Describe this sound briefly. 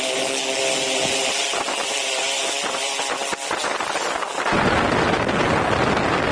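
DJI Inspire 2 quadcopter's propellers and motors whining steadily in flight.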